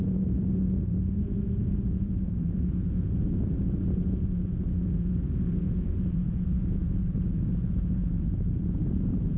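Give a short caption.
A camera drone's motors and propellers giving a steady hum over a low rumble, heard from on board while it hovers and drifts.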